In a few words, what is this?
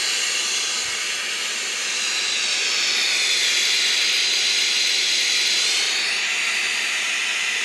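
TV static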